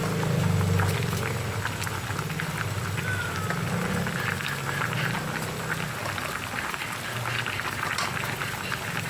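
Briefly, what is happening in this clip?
A pot of pumpkin chunks and pandan leaves at a rolling boil on a gas burner, the water bubbling steadily.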